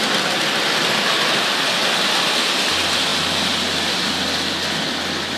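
Hornby Dublo A4 Pacific model locomotive, with its horseshoe-magnet motor, running with tinplate coaches on three-rail tinplate track: a steady rushing whirr of motor and wheels on the rails.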